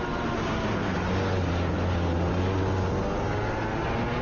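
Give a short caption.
A 125cc racing kart engine at full throttle, heard from the driver's seat.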